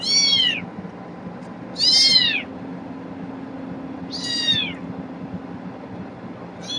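Young kittens mewing: four short, high-pitched mews about two seconds apart, each falling in pitch, over a faint steady low hum.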